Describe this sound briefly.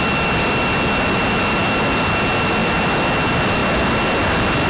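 Radio-controlled model airplane's motor and propeller heard from on board in flight: a loud, steady rush of propeller and wind noise with a high motor whine.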